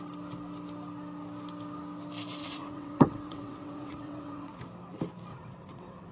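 Handling sounds of a phone repair over a steady low hum: a brief rustle, then a sharp click about three seconds in as a thin steel pry blade meets the phone's glass back, and a softer knock a couple of seconds later.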